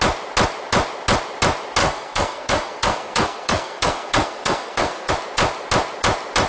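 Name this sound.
pistol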